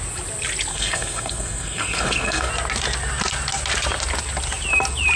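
Water trickling and splashing with scattered sharp clicks, busiest in the middle. A bird gives two quick downward chirps twice, once near the middle and once near the end.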